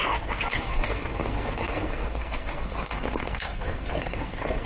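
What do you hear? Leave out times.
A man chewing a mouthful of food close to the microphone, with many small sharp mouth clicks and smacks following one another throughout.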